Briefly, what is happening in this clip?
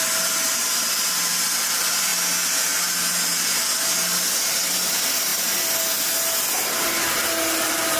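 Triumph 900 Premium horizontal band sawmill running, its band blade sawing through a log as the saw head travels along the rail: a steady loud hiss over a constant machine hum.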